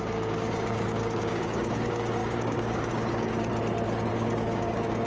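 An old bulldozer's engine running steadily at an even speed, heard close up from the operator's seat.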